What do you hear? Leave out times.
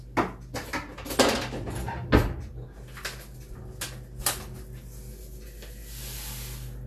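Kitchen handling noises: a few separate knocks and clacks, like a cupboard door and things being set down on a counter, over a steady low hum.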